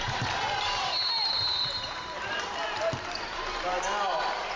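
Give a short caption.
On-court sound of a basketball game in a large gym: the ball bouncing on the hardwood, sneakers squeaking and players calling out.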